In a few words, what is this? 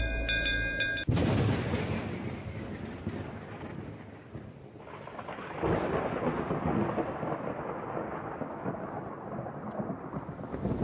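thunderstorm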